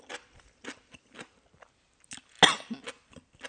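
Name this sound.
chewing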